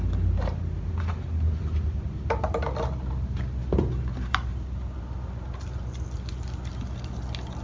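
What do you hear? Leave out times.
Light clinks and handling knocks of a steel tube container, a cup and a glass bottle.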